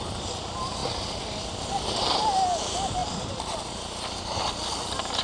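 Skis sliding and scraping over packed snow, with a faint distant voice calling out about halfway through.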